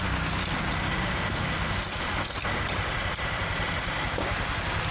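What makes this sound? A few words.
vehicle engine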